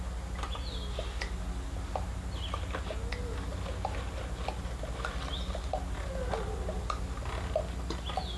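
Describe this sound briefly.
Scattered small clicks and ticks over a steady low hum, with a few short bird chirps now and then.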